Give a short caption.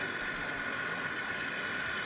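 Radio-controlled model trucks whining and squealing.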